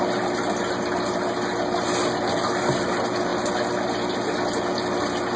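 Steady background hiss with a faint constant hum underneath and no distinct event.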